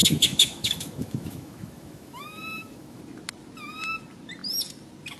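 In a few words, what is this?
macaque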